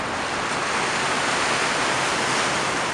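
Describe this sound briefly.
Steady rush of waves and wind noise on the microphone.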